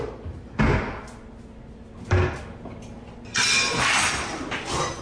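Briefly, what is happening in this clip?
Kitchen cabinet doors knocking open one after another, four sharp knocks.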